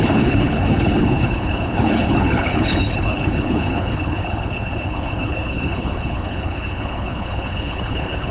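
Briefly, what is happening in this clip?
Class 20 diesel locomotive hauling a train of coaches: the engine runs and the wheels rumble on the track, the sound slowly getting quieter.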